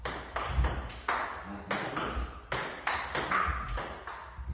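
Table tennis rally: the celluloid ball clicking sharply off the bats and the table in quick alternation, a pair of clicks about every half second, each with a brief ring in the hall.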